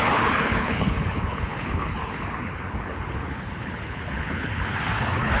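Wind buffeting the microphone outdoors: a steady, gusty low noise with no distinct events.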